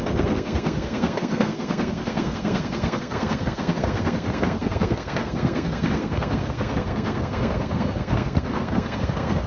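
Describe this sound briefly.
BR Standard Class 4 2-6-4T steam locomotive 80097 working hard up a gradient with the regulator wide open, its exhaust beats coming fast and sharp in a rapid, steady rhythm.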